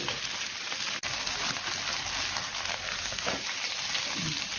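Squid and chive pancake frying in plenty of oil in a nonstick pan: a steady sizzle, with a few light clicks of the spatula or pan.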